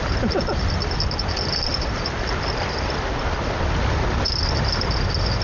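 Wind rumbling on the microphone over choppy sea at a concrete sea wall, with a thin, steady high-pitched buzz that stops about two seconds in and returns about four and a half seconds in.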